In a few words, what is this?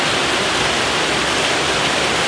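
spillway water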